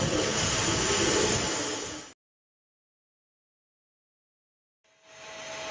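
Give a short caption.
Pyrolysis gas burning in a pyrolysis furnace at its pilot jets: a steady, loud combustion roar with a wavering low rumble, mixed with the running plant.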